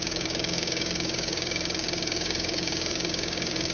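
Steady engine-like mechanical drone with a low hum.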